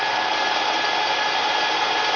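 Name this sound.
lathe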